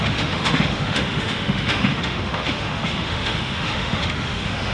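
Four-wheeled goods wagons and a brake van rolling slowly over rail joints and pointwork: a steady low rumble with irregular wheel clicks about every half second, thinning out towards the end.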